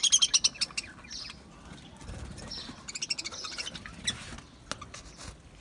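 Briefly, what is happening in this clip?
A flock of budgerigars chirping and chattering in short, high calls scattered throughout.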